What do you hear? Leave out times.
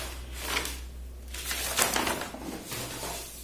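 Large tailoring scissors cutting through stiff paper: a run of irregular crisp snips and crunches, with the paper rustling as the sheet is turned.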